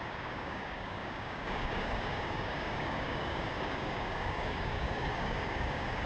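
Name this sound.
waterfall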